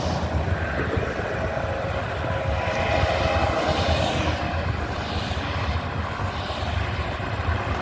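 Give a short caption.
Highway traffic.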